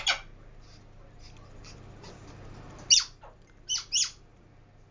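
African grey parrot making short, sharp squawking calls: a few near the start, then a run of louder calls in the second half that slide down in pitch.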